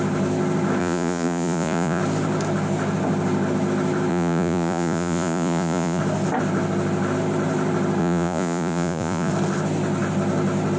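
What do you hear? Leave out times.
A fishing boat's engine running steadily, an even drone heard from inside the boat's cabin.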